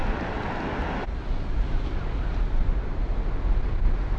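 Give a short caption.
Steady rushing outdoor noise.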